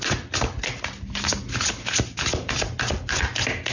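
A deck of cards being shuffled by hand: a quick, irregular run of card clicks and flicks.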